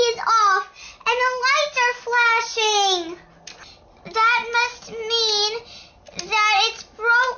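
A child singing a wordless tune in a high voice, in several phrases with short breaks between them.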